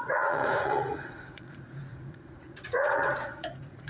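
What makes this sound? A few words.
dog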